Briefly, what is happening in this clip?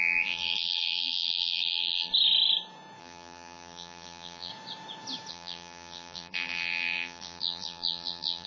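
Domestic canary singing: runs of quick repeated notes and long rolling trills.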